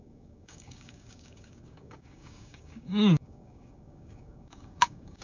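Light crinkling and clicking of a foil burrito wrapper and plastic sauce cups being handled, with one brief loud pitched sound that rises then falls about two and a half seconds in and a sharp click about four and a half seconds in.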